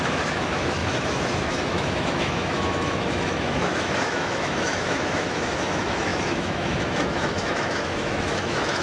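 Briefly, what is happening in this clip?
Roadheader cutter drum on a Komatsu PC228 excavator grinding into a rock face: a loud, steady grinding clatter, thick with rapid clicks.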